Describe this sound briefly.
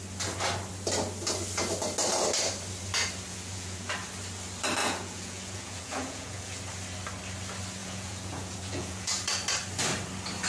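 Steel ladle clanking and scraping against a wok during stir-frying, with food sizzling, over a steady low hum. The clatter is busiest in the first two-thirds and thins out later.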